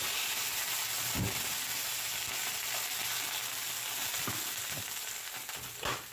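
Steaks sizzling in a cast iron skillet, a steady frying hiss that fades toward the end. There is a light knock about a second in and a sharp clack near the end.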